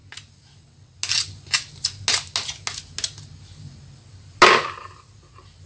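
A metal spoon and spatula clicking and knocking against an aluminium tube cake pan as the last batter is scraped into it. There is a quick run of sharp clicks in the first half, then one loud knock about two-thirds of the way in.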